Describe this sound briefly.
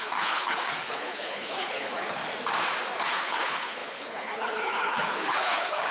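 Step routine on a gym floor: repeated foot stomps and cane taps, in uneven clusters, over continuous crowd chatter.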